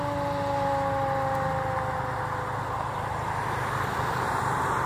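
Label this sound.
fire engine siren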